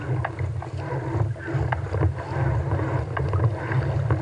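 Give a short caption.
Choppy sea water rushing and splashing along a surfski's hull as it runs downwind, with frequent irregular splashes from paddle strokes and chop over a steady low rumble.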